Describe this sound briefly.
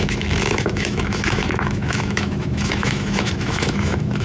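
A sheet of origami paper crinkling and crackling under the fingers as a partly folded model is pinched, creased and shaped. The crackles are many, small and irregular.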